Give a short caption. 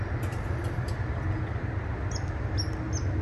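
Small birds chirping in many short, high calls over a steady low rumble.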